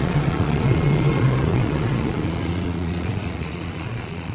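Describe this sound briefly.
GE CC 201 diesel-electric locomotives passing close by.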